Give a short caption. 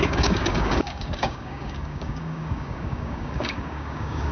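Clicks, scrapes and rustling of hands and tools working under a car with a trolley jack and jack stands, over a low steady hum.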